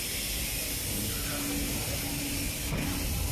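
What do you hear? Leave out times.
Steady air hiss from a historic electric train standing at the platform.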